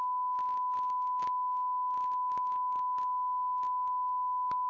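Steady 1 kHz reference tone on a VHS tape over a blank grey screen, held at one pitch, with scattered clicks of tape crackle and a faint low hum under it.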